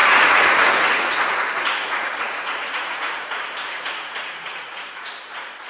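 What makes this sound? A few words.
audience applause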